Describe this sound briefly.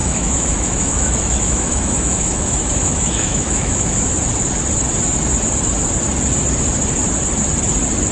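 Steady insect chorus, a continuous high-pitched drone that never breaks, over low background rumble, with a few faint short chirps here and there.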